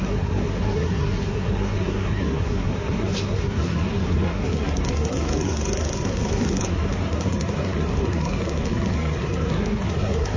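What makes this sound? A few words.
bus engine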